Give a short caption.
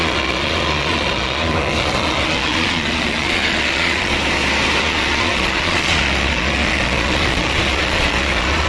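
Bull Power 585 tractor's 85 hp diesel engine running steadily, with voices murmuring faintly underneath.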